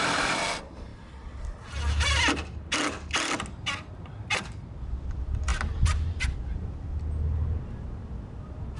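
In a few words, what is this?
power tool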